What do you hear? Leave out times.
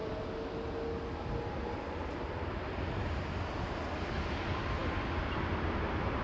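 The Airbus A330-243's Rolls-Royce Trent 772B turbofans running at low power as the airliner taxis past.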